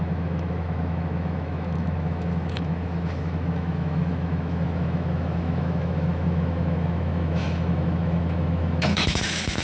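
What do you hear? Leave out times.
Migweld 350SEF MIG welding machine switched on and idling with a steady low hum.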